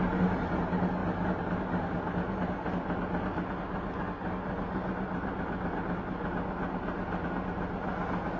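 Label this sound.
motorcycle engine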